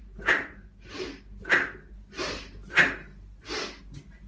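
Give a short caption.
A woman's forceful breathing during two-kettlebell suitcase swings.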